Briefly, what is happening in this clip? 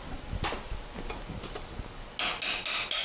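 Hammer tapping on a Porsche 912 pedal cluster as the pedal tube is knocked home through its new bushings.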